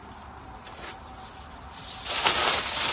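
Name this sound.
garland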